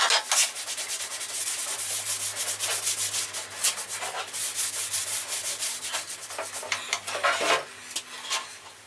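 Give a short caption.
A cloth rubbing and buffing paste wax onto a table saw's metal top and a melamine-faced fence: scrubbing strokes that come and go, with short pauses.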